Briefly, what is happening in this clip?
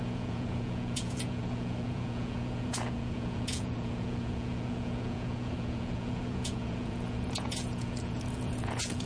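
Microwave oven being started: a few clicks as the door is handled and shut, three short keypad beeps.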